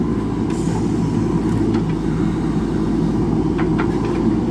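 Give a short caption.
JCB backhoe loader's diesel engine running steadily under load while the backhoe digs.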